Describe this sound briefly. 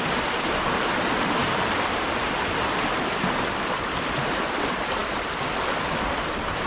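River water rushing over shallow, choppy riffles.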